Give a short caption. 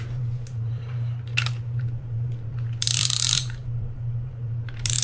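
Small metal clicks and clinks.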